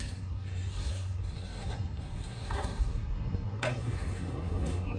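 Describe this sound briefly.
A wide landscape rake dragged back and forth through grass, spreading lawn top dressing with repeated scraping strokes. A steady low rumble runs underneath.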